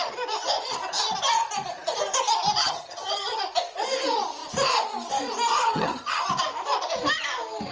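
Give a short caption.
Twin babies laughing hard and without a break, belly laughs and squeals, as they bounce in doorway jumpers. Soft irregular thumps come from their feet striking the wooden floor.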